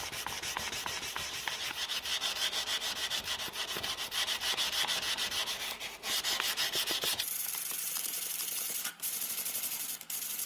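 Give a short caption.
Steel axe head being hand-sanded with abrasive paper on a wooden block: fast back-and-forth rasping strokes.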